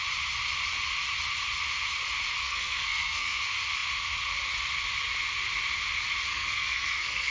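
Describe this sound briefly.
Steady insect chorus: a continuous high buzz that holds the same level, with no break or change.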